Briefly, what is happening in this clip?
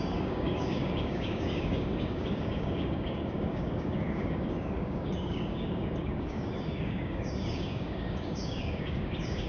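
Small woodland birds chirping: many short, high calls in quick runs, over a steady low background rumble.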